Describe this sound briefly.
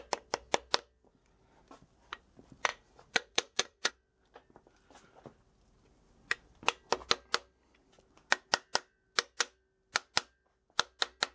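Rubber mallet tapping a machined aluminium main-cap girdle down onto its dowel pins over the crankshaft of a Honda B-series engine block. The sharp taps come in quick runs of several, with short pauses between.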